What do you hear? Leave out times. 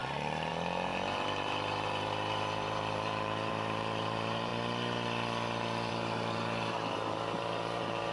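Portable fire pump engine running at full throttle to drive water through the attack hoses to the nozzles.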